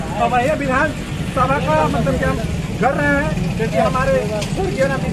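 Men talking in Hindi in a street interview at the microphone, over a steady low rumble.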